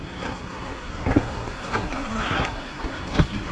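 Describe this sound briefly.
Mountain bike ridden over a rough dirt trail: wind rumbling on the microphone over the noise of the tyres, with many clicks, knocks and rattles from the bike over bumps.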